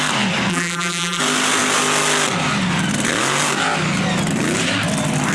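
Mega truck engine revving hard at high throttle. Its pitch drops and climbs back up several times, quickly one after another in the second half, as the throttle is lifted and reapplied.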